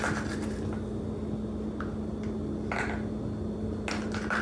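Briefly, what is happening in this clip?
Light clicks and short scrapes of a measuring spoon against a small cup and glass bowl as salt is scooped, levelled and tipped into flour, at irregular moments over a steady low hum.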